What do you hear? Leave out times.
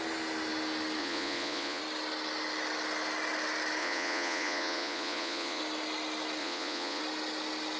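Sun Joe electric pressure washer running steadily while its foam cannon sprays soap foam: a constant motor hum under the hiss of the spray.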